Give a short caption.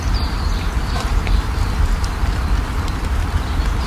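Outdoor ambience.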